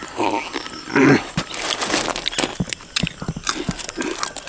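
Crisp deep-fried jackfruit chips being bitten and chewed: a scattered run of short, dry crunches and crackles.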